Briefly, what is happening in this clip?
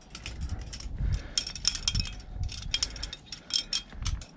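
Climbing hardware on a harness (aluminium carabiners and quickdraws) jingling and clinking with each move up the rock.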